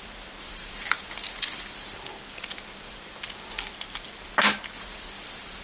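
Diagonal side cutters cutting a thin electrical wire. A few faint clicks of handling come first, then one sharp snip a little past the middle.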